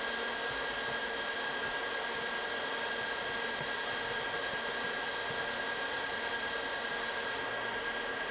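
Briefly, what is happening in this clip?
Steady whir of computer cooling fans: an even hiss with a few faint, steady high whining tones running through it.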